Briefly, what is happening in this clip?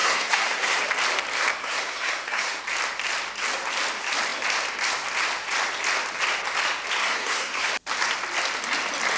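Audience applauding, steady and dense, for the performers' bows.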